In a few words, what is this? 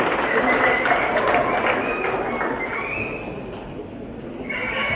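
applause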